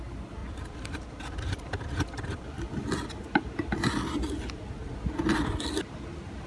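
Metal putty knife scraping stripper-softened paint and veneer off a plywood seat, in a couple of scraping strokes with small clicks and scratches between them.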